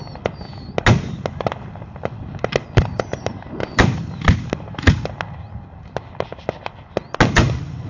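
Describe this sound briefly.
Aerial fireworks display: shells bursting overhead in an irregular run of sharp booms and crackling pops.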